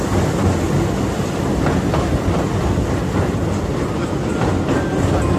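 Train running along the track: a steady rumble with the wheels clicking over the rail joints.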